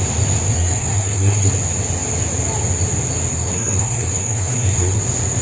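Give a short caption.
Steady, high-pitched drone of an insect chorus, unbroken throughout, over a low rumble.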